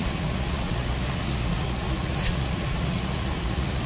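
Golden Dragon city bus's engine idling while the bus stands still, heard from inside the cabin as a steady low rumble with a constant hum.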